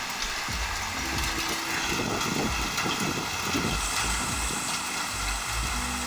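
Heavy rain pouring down in a summer storm, a steady hiss, with wind gusting on the microphone and a low rumble for a second or two in the middle.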